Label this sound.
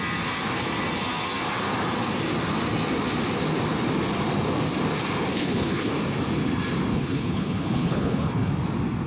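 jet engine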